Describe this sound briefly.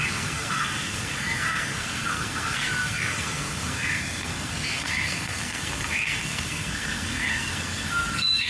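Dawn chorus of many small birds chirping and whistling.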